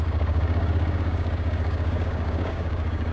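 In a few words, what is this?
motorcycle engine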